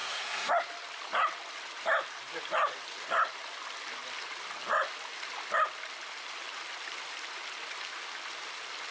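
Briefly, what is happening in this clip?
Small dog barking seven short, sharp barks.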